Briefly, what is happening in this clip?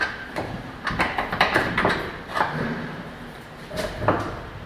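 Scattered metal clanks, knocks and clicks, a few with a short ring, from handling a heavy rear leaf spring and its mounting hardware under a car on a lift.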